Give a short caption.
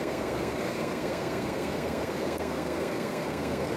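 Shallow mountain river rushing steadily over a gravel and stone bed.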